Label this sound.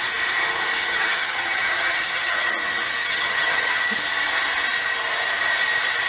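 tractor engine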